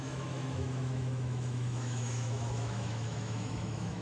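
Airplane taking off and passing low overhead, its engines making a loud, steady low drone over a broad rushing noise.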